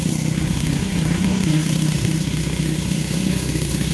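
Portable generator engine running steadily, an even drone with no change in speed.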